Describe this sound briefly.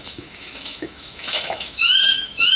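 Short, high chirping calls from a small animal.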